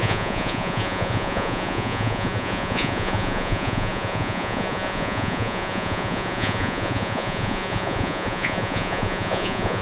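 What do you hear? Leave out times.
Hotteok frying in shallow oil on a flat griddle: a steady sizzle with scattered crackles, and sharp metal clinks of a spatula and a hotteok press against the griddle.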